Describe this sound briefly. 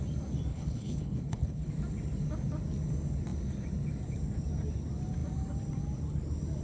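Steady outdoor background noise: a constant low rumble under a thin, high, continuous whine, with a few faint short calls scattered through.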